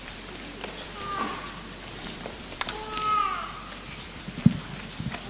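Children's footsteps and shuffling on wooden steps as they sit down, with a few brief high-pitched child voices, each falling in pitch, and a single sharper knock about four seconds in.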